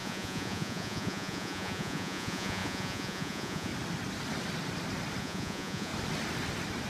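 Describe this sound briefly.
Steady rushing of a river in flood, brown water running high and fast and pouring over a weir.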